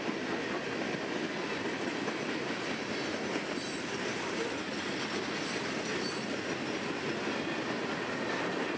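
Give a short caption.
Freight train cars rolling past: a steady, continuous rumble of steel wheels on the rails.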